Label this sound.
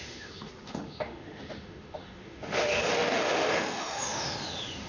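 drill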